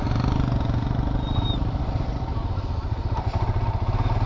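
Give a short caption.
Royal Enfield Himalayan's single-cylinder engine running as the bike is ridden over a dirt off-road track, with a few thumps.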